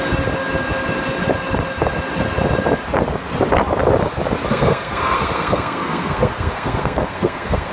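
Tokyu 8590 series electric train standing at a subway platform, with a steady hum of several tones that stops about two and a half seconds in. Scattered knocks and clatter run over a low rumble.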